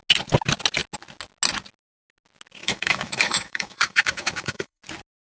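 Small screwdriver and plastic bulb holder being worked by hand: quick light clicks and scratches as the terminal screws are turned and the wire is fitted. They come in two spells, about half a second in and again from about two and a half seconds in.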